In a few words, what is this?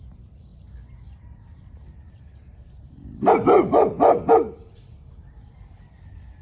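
dog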